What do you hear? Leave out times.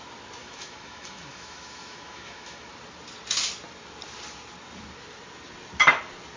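Plate and metal cutlery clinking on a table as food is served.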